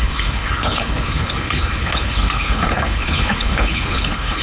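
Metal transmission parts clinking and knocking as they are handled and set down on a workbench: several separate light metallic taps, about a second apart.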